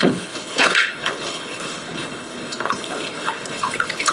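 Fold-down transom swim platform of a Hanse 455 sailing yacht being unlatched and lowered: two sharp knocks in the first second, then a run of light clicks near the end.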